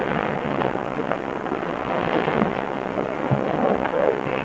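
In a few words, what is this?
wind noise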